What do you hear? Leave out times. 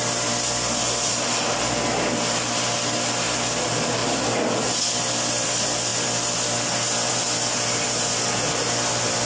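Pressure washer running steadily, its water jet hissing against the coils and metal chassis of a stripped window-type air conditioner, with a few brief louder spurts.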